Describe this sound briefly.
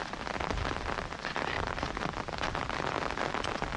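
Steady monsoon rain falling on a wet brick path, grass and flooded fields: a dense, even patter of drops.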